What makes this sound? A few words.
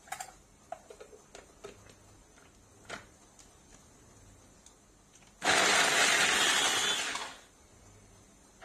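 food chopper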